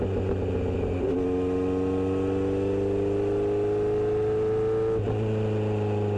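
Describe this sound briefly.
Kawasaki Z900RS inline-four running through a Misty Kintaro short aftermarket exhaust under way, its note rising and falling with the throttle.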